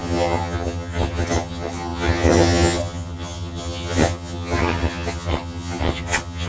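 Mukbang eating sounds: people blowing on hot fish-cake skewers, biting and chewing them, with mouth smacks and a breathy blow about two and a half seconds in.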